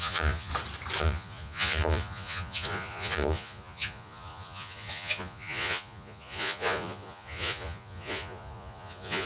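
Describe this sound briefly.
Close-up chewing of a lettuce salad: irregular crisp crunches and mouth clicks that go on throughout.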